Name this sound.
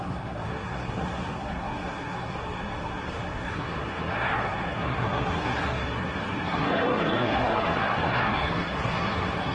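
jet engine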